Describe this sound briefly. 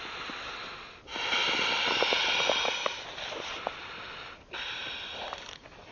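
A man blowing air by mouth into the valve of a self-inflating camp pillow that does not fill on its own.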